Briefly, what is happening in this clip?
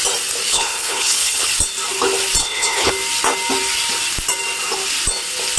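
Chopped garlic, green chilli and crushed ginger sizzling in hot oil with frying onions.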